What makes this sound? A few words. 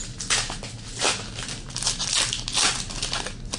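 card pack wrapper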